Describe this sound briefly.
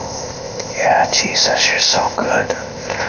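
A man whispering a prayer under his breath.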